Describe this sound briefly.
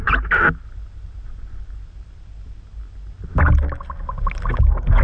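Muffled water sloshing and gurgling heard through a camera held underwater.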